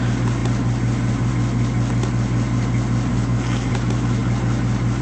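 A steady low mechanical hum with an even hiss of noise over it, unchanging throughout.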